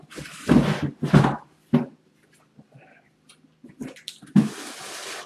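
Cardboard boxes being pulled from a stack and handled: rustling and scraping of cardboard, with loud bursts about a half to one and a half seconds in and a longer one about four and a half seconds in. A faint steady low hum sits underneath.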